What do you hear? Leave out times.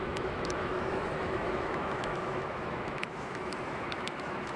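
Airbus A380-800's four Engine Alliance GP7200 turbofans at taxi power.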